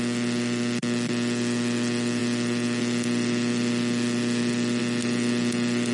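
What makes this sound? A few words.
electrical hum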